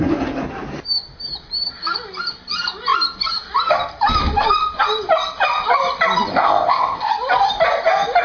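A beagle-type dog whining and yelping in excitement, a rapid string of short high calls that rise and fall, starting about one and a half seconds in and going on almost without pause: an excited greeting of its returning owner.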